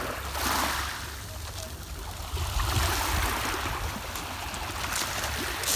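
Small sea waves lapping and washing over a pebble shore, swelling and fading in a few surges.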